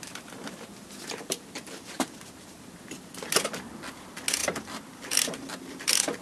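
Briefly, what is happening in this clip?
Ratchet wrench working a bolt on a motorcycle's fork and steering-head top in short strokes.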